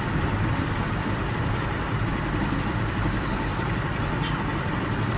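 Steady low hum with a constant hiss over it, unchanging throughout.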